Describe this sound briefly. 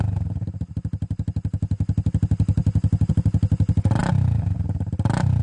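Suzuki Raider R150 Fi's single-cylinder engine running through a VMAX aftermarket exhaust.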